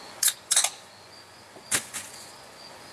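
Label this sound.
cricket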